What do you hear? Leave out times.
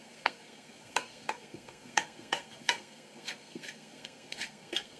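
Scattered sharp clicks and knocks of kitchen utensils.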